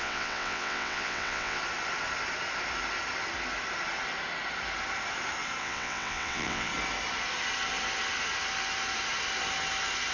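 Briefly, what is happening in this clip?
Mazak CNC lathe circle-milling notches into a brass part with a live-tooling end mill under flood coolant: a steady machine whir with coolant hiss.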